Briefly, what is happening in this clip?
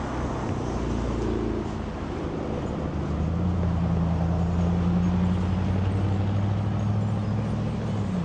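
Street traffic.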